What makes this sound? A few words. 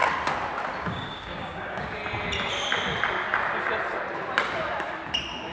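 badminton game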